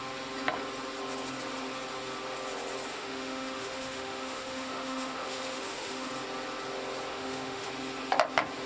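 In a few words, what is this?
spray can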